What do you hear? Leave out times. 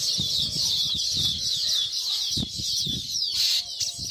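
A colony of baya weavers chattering: a dense, continuous chorus of fast, overlapping high chirps.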